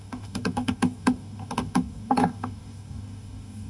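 A quick, irregular run of light clicks and taps from small plastic and metal parts being handled and pressed on a wooden block, as the tail's metal pin is fitted back through the plastic piece, about a dozen in a couple of seconds, the loudest near two and a half seconds in.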